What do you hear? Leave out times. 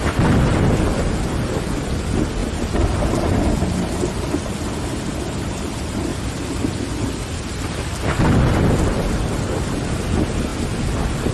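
Steady rain with rolling thunder.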